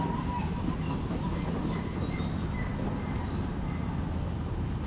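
Steady road noise from riding along a wet road: a constant low rumble and hiss of tyres and wind.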